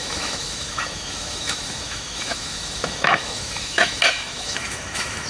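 Three sharp knocks of utensils and a basket being handled on a bamboo table, one and then a quick pair about a second later, over a faint steady insect buzz.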